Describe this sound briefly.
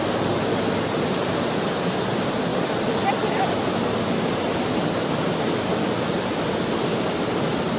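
Steady rush of a mountain stream's water, an even unbroken noise.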